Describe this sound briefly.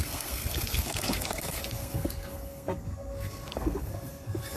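Water sloshing against a small boat's hull, with a low rumble of wind on the microphone.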